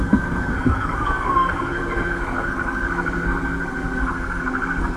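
Police siren sounding a fast, rapidly repeating yelp, with a short knock or two at the start and steady vehicle noise underneath.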